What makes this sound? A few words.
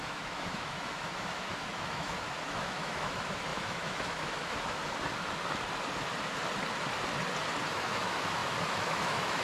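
creek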